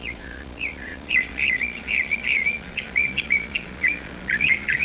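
Bird chirping: a quick string of short, high chirps, sparse at first and busier after about a second.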